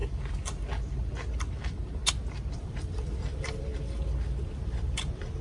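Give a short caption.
Close-up chewing of a crunchy mouthful of raw bok choy and crispy deep-fried crocodile head, with irregular sharp crunches.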